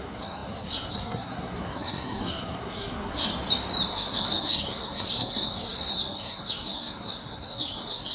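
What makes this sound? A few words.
bird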